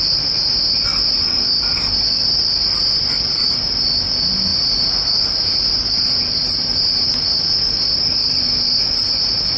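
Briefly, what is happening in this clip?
A steady high-pitched cricket-like trill, unbroken throughout, with a few faint clicks.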